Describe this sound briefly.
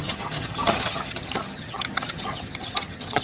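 Chickens clucking, with scattered sharp clicks and rustles throughout.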